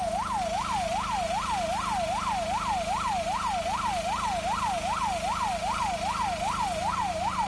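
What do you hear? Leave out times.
Ambulance siren in a fast yelp.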